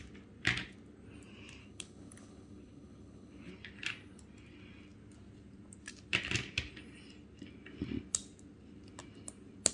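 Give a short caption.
Small plastic LEGO pieces clicking as they are pressed together and handled, in scattered sharp clicks.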